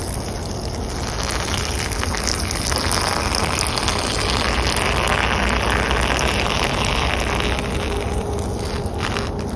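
A stream of urine spattering onto fallen leaves: a crackly, pattering hiss that builds over the first couple of seconds, holds, then tapers off near the end.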